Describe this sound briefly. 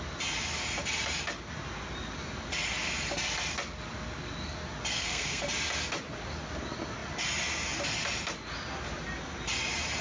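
STEEN ST 828 drumstick skinner and poultry processing line machinery running steadily.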